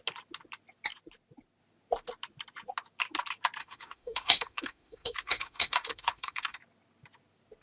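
Typing on a computer keyboard: a rapid run of key clicks, pausing briefly twice.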